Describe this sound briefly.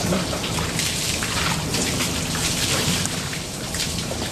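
Water running steadily from a tap, with a few short sharp knocks on the cutting board.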